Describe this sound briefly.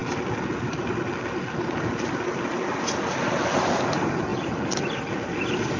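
Steady wind and road noise on a moving scooter, with passing cars swelling up and fading away.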